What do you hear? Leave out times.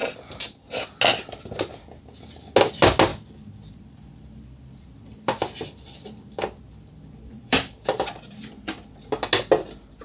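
Plastic parts of a laser-printer imaging drum unit clicking and knocking as it is unscrewed and pulled apart by hand: scattered sharp taps and clacks at irregular intervals, with short clusters of louder knocks as parts are separated and set down on the table.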